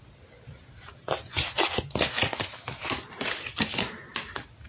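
A deck of oracle cards being shuffled and handled by hand: a quick, irregular run of faint papery flicks and snaps from about a second in, stopping near the end.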